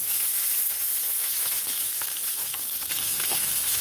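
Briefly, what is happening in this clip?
Sausages and black pudding sizzling in hot fat in a frying pan: a steady hiss with scattered small pops.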